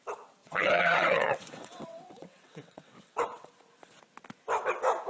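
Young white-tailed deer giving one loud, long distress bawl about half a second in while tangled in wire, followed by fainter short sounds near the end.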